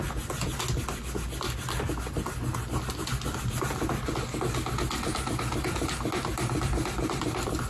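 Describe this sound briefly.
Handheld burnisher rubbed quickly back and forth along the edge of elephant skin laminated to tooling leather, a dense run of small irregular clicks and scratches as the dressed edge is slicked smooth. A low steady hum runs underneath.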